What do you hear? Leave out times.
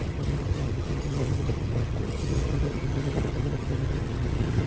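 CSX mixed freight train's cars rolling past at close range: a loud, steady rumble of steel wheels on the rails.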